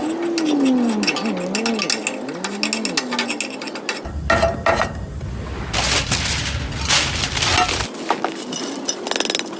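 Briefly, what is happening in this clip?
Scattered knocks, scrapes and clinks of sheet steel as the ash box is slid out of a rocket stove's pellet burner and handled.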